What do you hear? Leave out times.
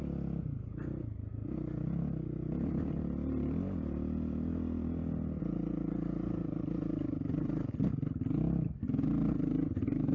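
Dirt bike engine running under load off road, its pitch rising and falling with the throttle, with some clatter from the bike.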